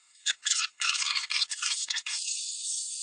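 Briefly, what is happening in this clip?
Metal hand file rasping across the edge of a Nikkor lens aperture ring, cutting a notch. There are several strokes.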